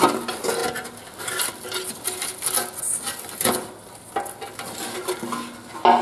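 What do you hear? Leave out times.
Rusty steel motorcycle seat pan being handled and worked free of its old, crumbling foam: irregular knocks and clinks of the metal pan, with scraping and rustling between them.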